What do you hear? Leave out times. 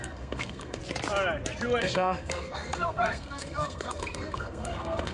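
Players' voices talking between points, with a few scattered sharp pops of pickleball paddles striking balls on the courts, over a steady low wind rumble on the microphone.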